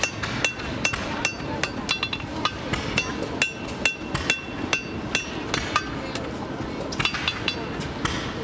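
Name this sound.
hammer on anvil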